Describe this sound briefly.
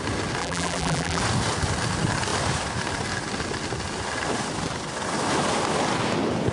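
Wind rushing over the microphone of a camera carried at speed down a ski run, with the hiss of sliding on snow.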